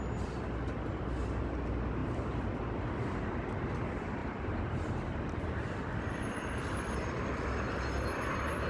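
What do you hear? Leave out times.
United Boeing 757 on final approach, its jet engines growing steadily louder over street traffic noise.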